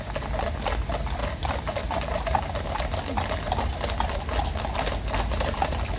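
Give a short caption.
Many horses' hooves clip-clopping on a wet road as a mounted cavalry column and two police horses walk past, a dense run of overlapping hoof strikes.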